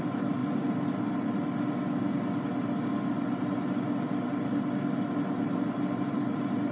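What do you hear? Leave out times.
Refrigerator running: a steady low hum that does not change.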